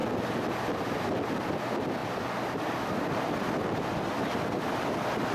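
Steady wind rushing over the microphone of a moving car, over the car's road and engine noise.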